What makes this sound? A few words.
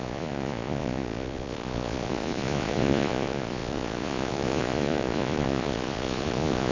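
waves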